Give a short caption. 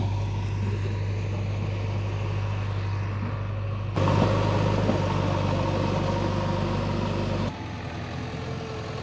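JCB 3DX backhoe loader's diesel engine running steadily as the machine drives and works its front loader bucket.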